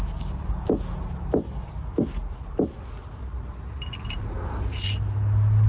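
Four sharp metal clicks, evenly spaced about two-thirds of a second apart, from hand work on a pickup truck's front suspension parts. From about the middle a low steady hum builds up, with a brief high chirp.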